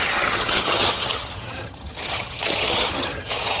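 Dry, winter-dead hosta stems and leaves crackling and rustling as they are pulled out of the bed by hand, in irregular bursts with a brief lull about two seconds in.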